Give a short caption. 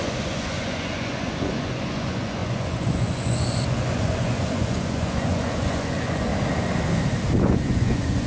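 Twin-engine jet airliner on final approach passing low overhead.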